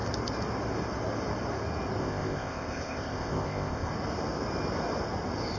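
Steady outdoor rushing noise with a low hum underneath and no distinct events.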